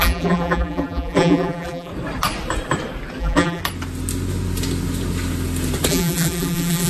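A few sharp knocks, about a second apart, then from about halfway a Jeep Wrangler Unlimited's engine running steadily.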